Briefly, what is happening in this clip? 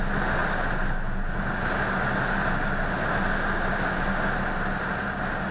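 A car driving on a wet road: steady engine hum with tyre noise on the wet tarmac, picked up by an action camera's built-in microphone.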